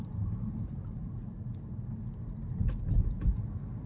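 Car engine and tyre noise heard from inside the cabin: a steady low rumble that swells a little about three seconds in as the car drives off.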